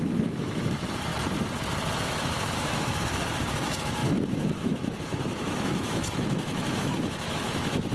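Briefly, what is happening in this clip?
Single walking-tractor (motoculteur) engine running steadily.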